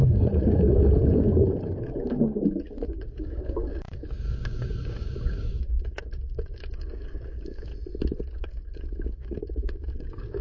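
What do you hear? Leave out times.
Underwater sound of a scuba diver's breathing.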